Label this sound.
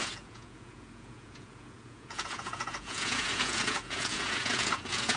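cat toy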